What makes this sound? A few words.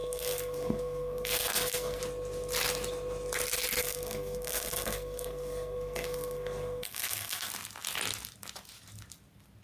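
bread knife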